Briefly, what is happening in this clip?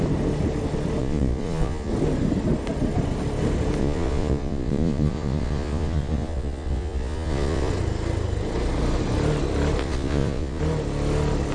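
Motorcycle engine running steadily on the road, its note shifting up and down a little at times over a heavy low rumble.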